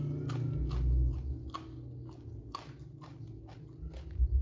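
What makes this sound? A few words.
chewing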